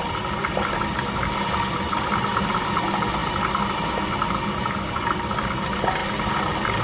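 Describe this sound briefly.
Coffee maker brewing: a steady watery sound over a low hum.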